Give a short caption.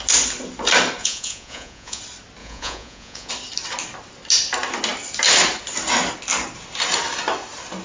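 Short, irregular rustles, clicks and knocks of hands unpacking a new Epson EcoTank L3156 printer: blue packing tape being peeled off and the printer's plastic output tray and covers sliding and clicking.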